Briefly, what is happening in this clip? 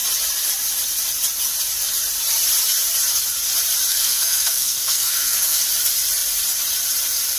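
Ribeye steaks sizzling in a hot cast iron skillet, a steady high hiss, with one steak held on its fat edge so the fat cap renders against the iron.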